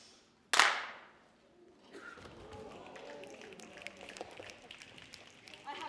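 A single sharp, loud thud about half a second in, a performer's body dropping onto the stage floor, with a short ringing decay. Faint murmuring voices follow.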